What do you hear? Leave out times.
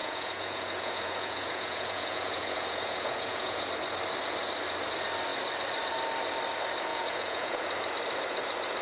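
Drilling rig machinery running.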